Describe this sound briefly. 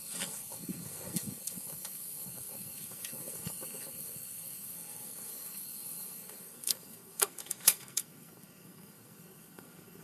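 Gas burner of a stationary Stirling hot-air engine hissing steadily in its open combustion chamber.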